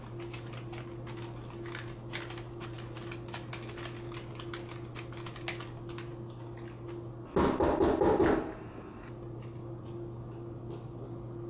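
Typing on a white desktop computer keyboard: an irregular patter of key clicks. About seven and a half seconds in comes a quick run of about six much louder knocks, lasting about a second, before the light typing resumes.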